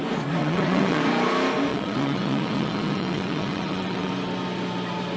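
NASCAR Cup car's V8 engine heard from on board the car, running at a steady low pitch. About half a second in, it briefly rises and wavers in pitch and gets louder, then settles back to a steady drone.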